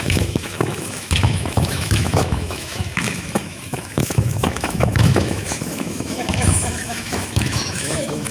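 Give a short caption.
A football being kicked and headed on a grass pitch: irregular dull thuds at uneven intervals, with running footsteps and voices in the background.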